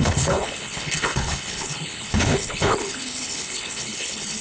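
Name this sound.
dishes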